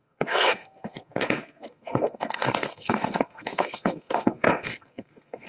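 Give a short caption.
Trading card boxes being handled on a table: irregular knocks, scrapes and rustles as a box is slid, lifted and set down.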